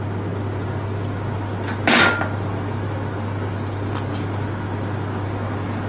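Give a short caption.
Kitchen handling sounds over a steady low hum.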